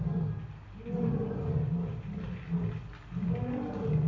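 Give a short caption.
Asian lion roaring.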